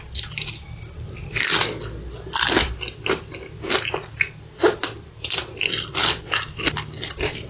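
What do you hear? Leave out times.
Close-miked chewing and crunching of KFC Hot & Crispy fried chicken, the crisp coating crackling sharply with each bite.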